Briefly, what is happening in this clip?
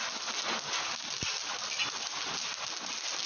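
Hail and heavy rain falling on a paved stone courtyard: a dense, steady patter of many small ticking impacts.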